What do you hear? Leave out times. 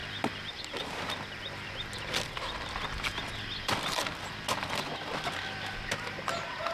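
Chickens clucking, with sharp knocks scattered through.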